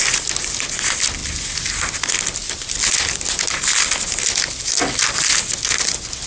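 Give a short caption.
Thin Bible pages being leafed through by hand.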